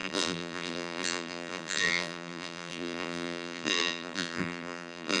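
Cutlery clinking and scraping against dinner plates, several sharp clinks with a brief ring, the loudest about three and a half seconds in.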